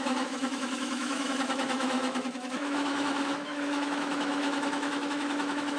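Drill press spinning a circle cutter through MDF board: a steady motor hum with a rapid, even chatter as the single blade scrapes its circular groove on each turn.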